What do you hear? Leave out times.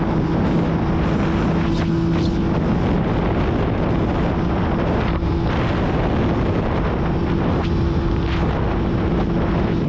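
Motorcycle riding at speed, a dense rush of wind and road noise over a steady engine drone.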